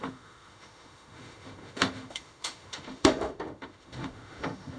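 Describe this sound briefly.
Scattered clicks and knocks of a hand tool and wiring being handled while battery cables are connected to a solar charge controller.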